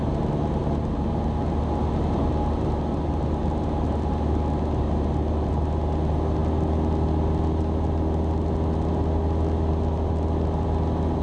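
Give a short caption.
Cessna 172's piston engine and propeller running steadily in flight, heard inside the cabin as an even, low drone.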